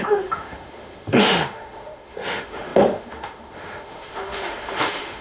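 Brief laughter, then quiet handling noises in a small room, with one sharp click a little past the middle.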